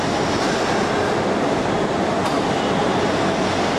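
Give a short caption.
CNC shaping lathe turning a porcelain insulator blank, its cutting tools scraping the spinning body: a steady, dense mechanical noise with a few light clicks.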